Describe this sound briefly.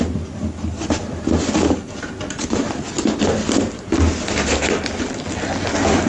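A brown kraft-paper box being handled and opened by hand: irregular rustling, crinkling and scraping of paper and cardboard.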